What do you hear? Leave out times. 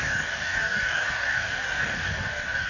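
Express passenger train passing at speed on an electrified main line.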